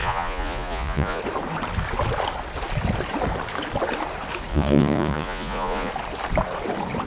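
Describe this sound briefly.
River water rushing, with irregular splashing and wind buffeting the microphone in low rumbles.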